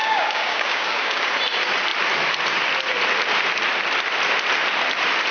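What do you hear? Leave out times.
Audience applauding steadily.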